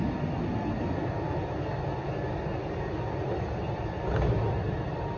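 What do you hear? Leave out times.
Commuter train standing in an underground station, its equipment giving a steady hum and rushing noise.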